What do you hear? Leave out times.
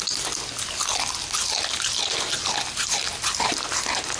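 Dog chewing and gnawing a roast beef joint.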